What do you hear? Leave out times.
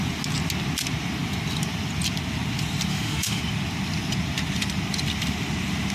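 A few sharp plastic clicks as the parts of a transforming toy robot car are folded and pushed into place, over a steady low background rumble.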